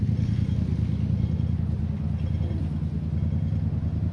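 Steady low rumble of motor vehicle engines, with a few faint high tones over it.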